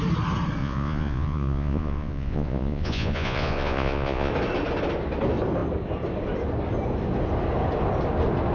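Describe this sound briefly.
Seven Dwarfs Mine Train roller coaster cars rumbling steadily along the track, heard from a seat on the train.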